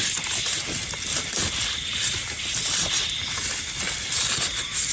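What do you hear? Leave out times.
A knife blade scraping and digging in soil and leaf litter, with gloved fingers lifting out clusters of small termite mushrooms. It makes soft, irregular scrapes, rustles and little clicks.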